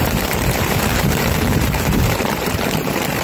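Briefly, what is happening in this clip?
Heavy downpour of tropical rain falling steadily on wooden decking and brick paving.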